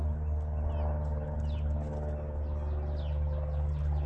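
A steady low mechanical hum, like a motor or engine running, under quick, short, falling chirps of small birds repeated throughout.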